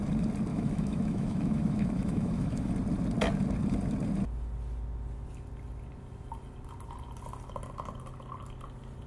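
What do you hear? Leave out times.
Kitchen sounds of coffee-making with a glass electric kettle.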